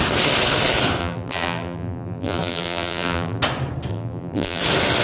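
MIG welder arc tack welding steel balusters to a railing frame: three separate arc bursts of about a second each, the first two followed by a short sharp click.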